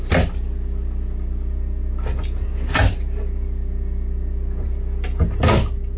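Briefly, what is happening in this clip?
Wooden bathroom vanity cabinet door and pull-out being opened and shut.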